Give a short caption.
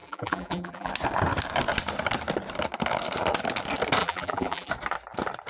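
Action figure packaging being handled and pulled apart, a dense run of crinkling, rustling and quick clicking as the figure is worked loose from the box.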